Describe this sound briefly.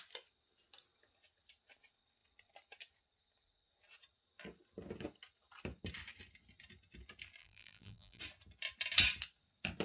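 Scissors snipping through thin aluminium drink-can sheet: a few crisp, irregular cuts mixed with the light crinkle and clink of the metal being handled.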